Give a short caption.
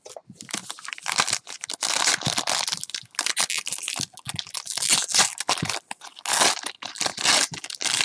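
A sealed sports-card pack's wrapper being torn open and crinkled by hand: rough tearing and rustling in quick bursts.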